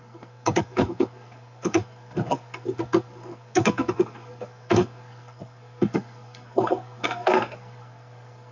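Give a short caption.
Irregular computer mouse clicks and keystrokes, about a dozen short sharp clicks with uneven gaps, over a steady low electrical hum.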